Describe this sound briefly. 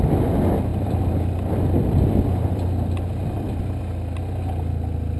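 BMW motorcycle engine running steadily as the bike rides a rough, rocky dirt track, heard from a camera on the bike with wind and the clatter of the machine over stones.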